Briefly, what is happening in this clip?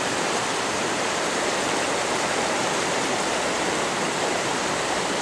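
Steady rush of the Agogna torrent in flood, its swollen water running fast over the bank and through rapids.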